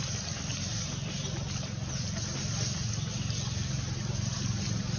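Steady forest ambience: a continuous low hum with a high, insect-like hiss above it, unbroken throughout.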